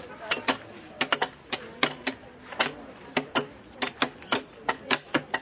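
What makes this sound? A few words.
knocking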